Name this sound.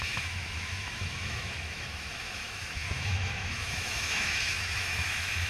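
wind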